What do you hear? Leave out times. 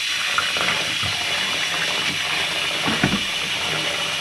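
Kitchen tap running into a plastic tub in a stainless steel sink.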